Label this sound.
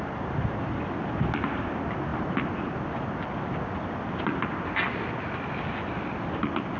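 crack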